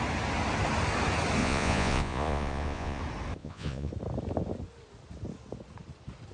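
City street traffic noise, a steady rush of passing cars. About three and a half seconds in it drops off suddenly to a much quieter background with a few faint knocks.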